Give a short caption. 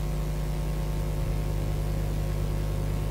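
Low, steady electrical mains hum from the church's microphone and sound system.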